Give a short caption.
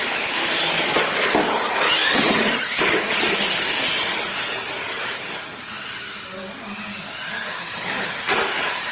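Radio-controlled monster trucks racing side by side on a hard floor: motors whining and tyres squealing, with a few sharp knocks as they hit a wooden jump ramp and land.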